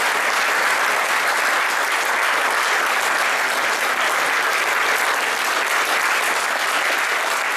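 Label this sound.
applause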